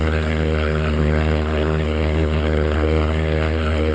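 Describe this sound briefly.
Paramotor engine and propeller running at a steady cruise setting in flight, a constant loud drone with no change in pitch.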